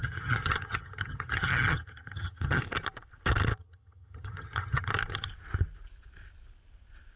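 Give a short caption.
Rustling and scraping of clothing and gear against packed snow as someone crawls through a narrow snow-cave tunnel, close to the microphone.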